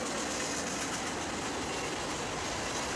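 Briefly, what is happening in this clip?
Freight train rolling past at close range.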